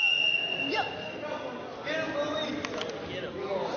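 Referee's whistle: one steady, high blast lasting about two seconds, starting the wrestling bout, over spectators talking and shouting in a gym.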